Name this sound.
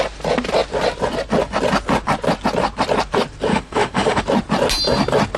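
scraping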